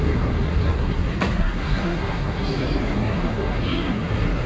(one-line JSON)
{"title": "Changchun Rd., Zhongshan Dist. - on the Road", "date": "2014-01-20 16:26:00", "description": "Walking on the road, （Changchun Rd.）Traffic Sound, Binaural recordings, Zoom H4n+ Soundman OKM II", "latitude": "25.06", "longitude": "121.53", "timezone": "Asia/Taipei"}